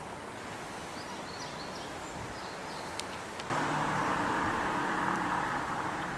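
Outdoor ambience: a steady background noise with a few faint chirps. About three and a half seconds in, a louder steady noise with a low hum sets in abruptly.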